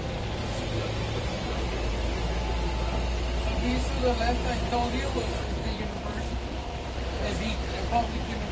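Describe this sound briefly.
Transmilenio BRT bus heard from inside the cabin while driving: a steady low engine and road rumble that swells and eases a few times.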